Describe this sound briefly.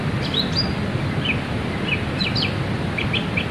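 Small birds chirping in short repeated calls over the steady rush of a river.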